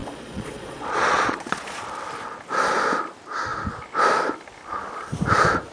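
A person breathing hard close to the microphone: about five short, irregular rushing breaths.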